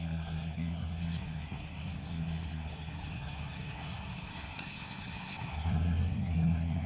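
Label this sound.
tractor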